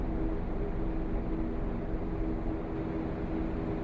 Air-conditioning noise, Sony PCM D50 + Soundman OKM II